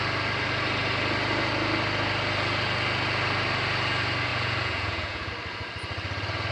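An engine idling steadily, a constant low hum that fades briefly about four and a half seconds in and then returns.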